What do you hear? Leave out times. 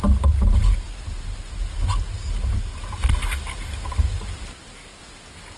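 Water splashing at a kayak's side as a hooked salmon is brought alongside, with irregular knocks and low thumps on the hull.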